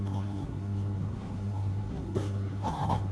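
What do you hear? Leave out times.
Felt-tip pen drawing on paper.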